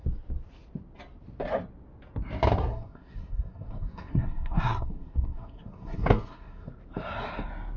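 Irregular knocks, thuds and rustling handling noises, a dozen or so sharp knocks with scraping between them, sounding like a small enclosed space.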